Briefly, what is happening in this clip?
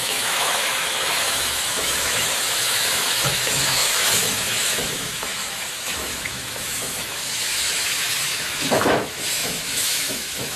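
Chicken, chopped tomatoes and oil sizzling in a karahi while a wooden spoon stirs and scrapes through them.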